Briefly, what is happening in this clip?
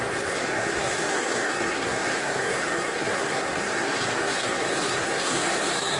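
A workshop power tool running steadily with a whine, with the rasping and scraping of a tool working metal and scattered small clicks.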